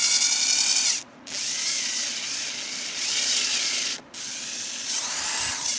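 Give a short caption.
Cordless drill driving screws through a plastic speaker grill's mounting tabs into a subwoofer cabinet. It runs in a string of short whining bursts, the motor speeding up and slowing as each screw goes in.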